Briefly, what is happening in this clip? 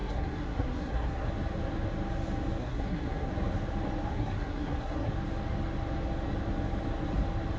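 Isumi Railway Kiha 350 diesel railcar running with a steady hum and rumble.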